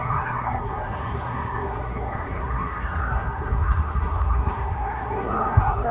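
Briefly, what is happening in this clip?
Emergency vehicle sirens wailing, slowly rising and falling over and over.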